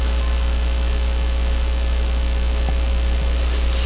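Steady low hum with faint room noise, and a brief soft hiss near the end.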